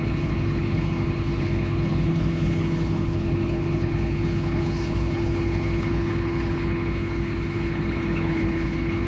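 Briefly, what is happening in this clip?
Edmiston hydraulic circular sawmill running steadily: its power unit and hydraulics drone loudly with a constant hum, unbroken throughout.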